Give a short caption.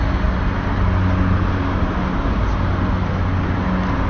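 Road traffic at a busy city intersection: cars and buses passing.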